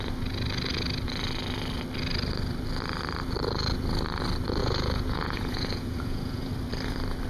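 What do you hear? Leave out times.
Calico house cat purring steadily while being petted.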